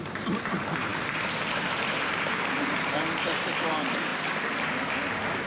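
Crowd of spectators applauding, starting suddenly and going on steadily, with voices calling out among the clapping.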